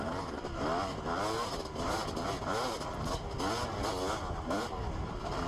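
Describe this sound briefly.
Honda CR250R two-stroke single-cylinder dirt bike engine, heard up close from the bike while it is ridden, revving up and down constantly with the pitch rising and falling as the throttle is worked.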